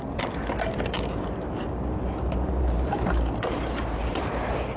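Stunt scooter wheels rolling on concrete with a steady rumble, broken by several sharp clacks of the deck and wheels striking the ground, the loudest a little past halfway. Near the end the scooter deck grinds along a concrete ledge with a scraping sound.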